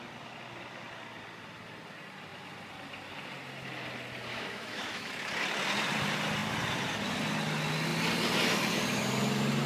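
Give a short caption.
Gasoline tanker truck driving past.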